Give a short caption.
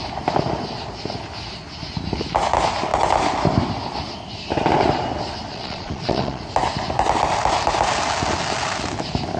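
Aerial fireworks going off.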